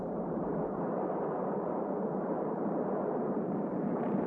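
Sustained rushing rumble of a large explosion, steady and without separate bangs, growing slightly louder about four seconds in.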